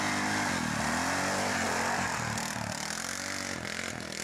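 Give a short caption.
Off-road 4x4 engines working in mud.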